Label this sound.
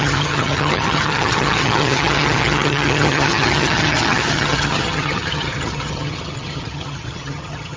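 stream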